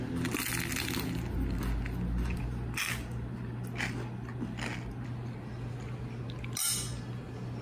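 Close-up biting and chewing of crusty baguette: a cluster of crackly crunches about half a second in, then scattered single crunches, with one sharper, louder click about six and a half seconds in.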